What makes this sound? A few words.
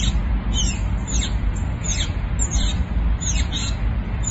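cardinal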